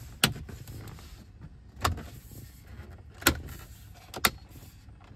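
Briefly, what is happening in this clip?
Plastic dashboard trim of a Chevy Colorado being pressed into place by hand, its retaining clips snapping in as a series of sharp clicks, about half a dozen, spaced irregularly.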